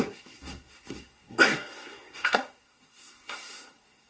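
Wooden shelf being knocked and pushed onto floating-shelf bracket rods in the wall: a series of sharp wooden knocks, then a softer rub near the end.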